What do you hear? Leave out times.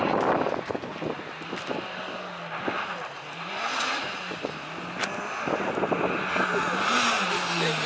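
Mitsubishi Lancer Evolution X's turbocharged four-cylinder engine revving up and falling back again and again as the car is driven hard through tight turns.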